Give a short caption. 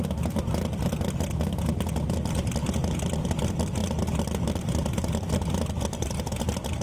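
Nitrous Pro Mod drag cars' V8 engines idling loudly and steadily at the starting line before staging.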